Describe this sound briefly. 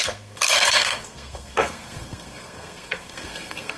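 Ice cubes clattering as a metal scoop digs into a glass bowl of ice and tips them into a drinking glass.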